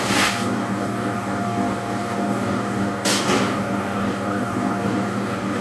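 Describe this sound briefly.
Steady electric hum of a running kitchen appliance, holding several steady tones.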